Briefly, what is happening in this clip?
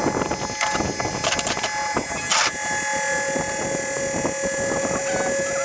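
12-volt electric fuel transfer pump running off a battery, pumping diesel out of a dropped truck fuel tank into a slip tank: a steady motor whine over a rattly hum, shifting down in pitch a couple of times.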